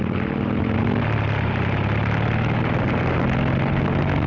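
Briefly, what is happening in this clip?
Triumph Bonneville's parallel-twin engine with wind rush, heard from the rider's seat.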